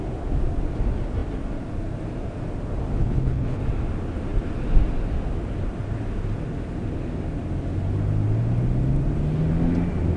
neoscenes: a minute at the Center of the Universe
Mosca, CO, USA, 24 August 2011